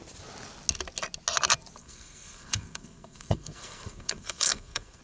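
A string of sharp metallic clicks and clacks from the Savage 110 bolt-action rifle as its action is worked by hand, chambering a round from the magazine. The two loudest clacks come about two and a half and four and a half seconds in.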